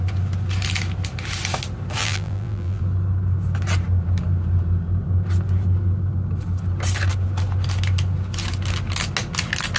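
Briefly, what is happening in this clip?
Paper and card rustling and sliding as a handmade paper journal's pages, pockets and tucked-in cards are handled and flipped, in many short, irregular rustles over a low steady hum.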